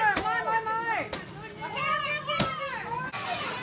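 A stick whacking a paper piñata, three sharp hits about a second apart with the last one the loudest, among children's high-pitched shouting and squeals.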